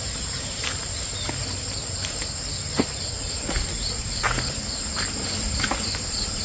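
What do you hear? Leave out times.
Insects chirping steadily in the background.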